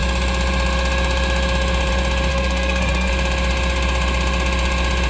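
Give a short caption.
Truck-mounted hydraulic crane working as it lifts a steel pole: a steady engine drone under a hydraulic whine, the whine's tone shifting a couple of times as the crane moves.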